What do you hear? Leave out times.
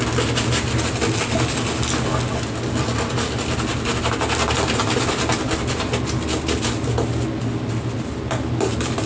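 Shaving brush swirling and brushing lather over the face and beard, a soft, continuous scratchy rustle.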